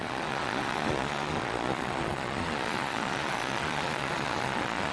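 Airbus A330-200 jet airliner's twin General Electric CF6-80E1 turbofans at approach power, a loud steady rumbling roar as it flies low just past overhead on final approach with landing gear down.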